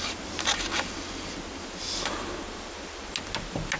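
Hand sewing: needle and thread drawn through a woven fabric label and a fluffy microfiber-yarn knitted coaster, giving soft scratchy rustles. A few small sharp clicks come near the end.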